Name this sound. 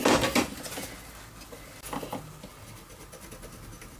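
cordless drill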